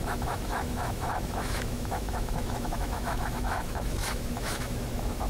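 Fine-tip ink pen scratching on sketchbook paper in quick repeated strokes, about three or four a second, as lines are drawn into a corn husk. The sound is faint.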